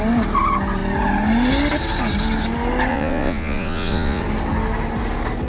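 Two drag-race cars launching from the start line at full throttle, their engines climbing in pitch and dropping back at gear changes about two and three seconds in.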